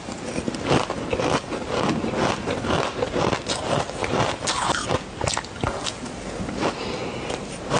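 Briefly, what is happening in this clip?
Crunching and chewing of a mouthful of fine, powdery pink frozen ice, picked up close by a clip-on microphone.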